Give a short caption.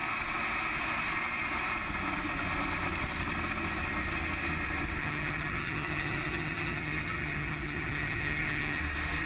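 Racing snowmobile engine running at high revs, steady and loud, with its drive clutches and belt spinning.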